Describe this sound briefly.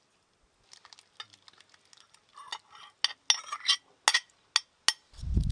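A metal spoon clinking and scraping against a porcelain bowl as the sour cream dressing is scraped out into the soup pot, in a run of sharp clinks and short scrapes.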